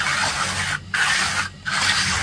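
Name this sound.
scraping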